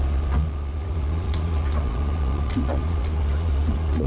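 Steady low machine hum, with a few light clinks as a ceramic mug is handled.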